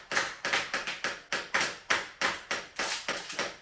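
Hammer driving a metal chisel behind glass mosaic wall tiles to knock them off: a rapid, even run of sharp blows, about five a second, that stops just before the end.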